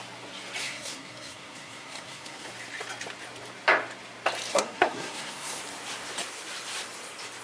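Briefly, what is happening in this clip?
Kitchen knife tapping and scraping on a cutting board while filleting a searobin.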